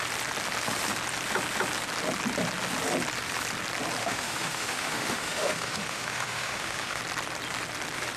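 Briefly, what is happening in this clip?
Steady rain falling, with a few sharp clicks and knocks scattered through it as tent poles and the tent are handled.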